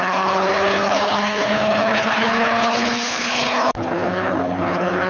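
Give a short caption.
Time attack race car engines running hard on track, their pitch repeatedly climbing under acceleration and dropping through gear changes and braking, with more than one car heard at once.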